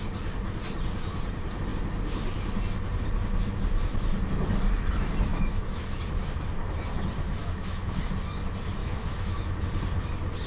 Hsinchu City, Taiwan - Local Train
from Hsinchu Station to Sanxingqiao Station